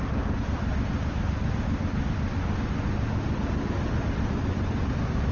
De Weteringschans/Frederiksplein, Amsterdam, The Netherlands - Fieldrecording for Improvising on Film: Fountain, traffic